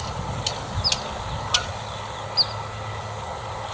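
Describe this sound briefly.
Mallard ducklings peeping.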